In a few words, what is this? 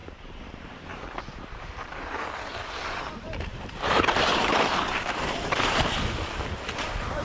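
skis on snow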